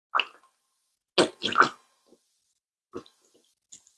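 Ranch dressing squirting from a squeezed plastic squeeze bottle: a series of short wet splutters as dressing and air spurt out. There is one splutter, then a quick run of three, then two more near the end.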